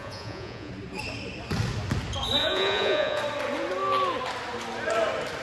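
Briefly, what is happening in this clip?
Indoor volleyball play in a large sports hall: players calling and shouting.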